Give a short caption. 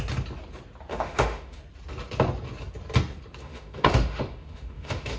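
A microwave oven hums steadily while it runs.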